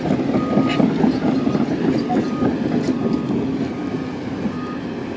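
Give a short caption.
Hyundai HX330L excavator's diesel engine working hard as it tracks up a gravel pile, with its travel alarm beeping steadily.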